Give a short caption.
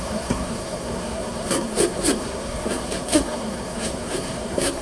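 Pencil on paper, making quick short sketching strokes in irregular runs of a few strokes at a time.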